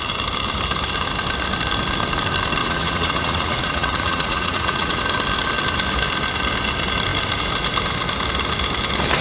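Experimental noise recording: a dense, steady wash of noise with several sustained high tones over a low rumble. It turns louder and brighter near the end.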